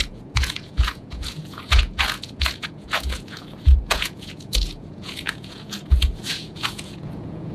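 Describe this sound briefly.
Cling film wrapped around tart dough crinkling in many sharp crackles as hands press and handle it, with soft low thumps as the dough is pressed against the table.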